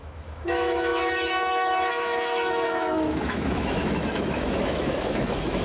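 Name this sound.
train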